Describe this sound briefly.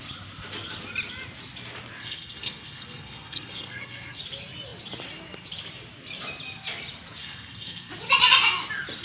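Pathira-breed goat bleating.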